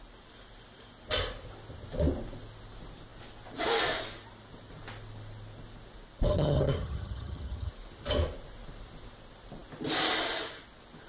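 Loaded barbell knocking and thudding on the floor during deadlift reps, the heaviest thud about six seconds in, with two heavy exhales from the lifter between the knocks.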